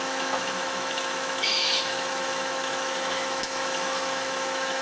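Behringer HBP 263A automatic horizontal band saw running in auto cycle with a steady hum. A short hiss comes about one and a half seconds in, and a single sharp click a little past halfway.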